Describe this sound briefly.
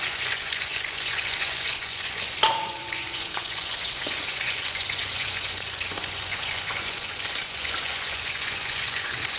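Chicken leg quarters deep-frying in a pot of hot oil, a steady crackling sizzle.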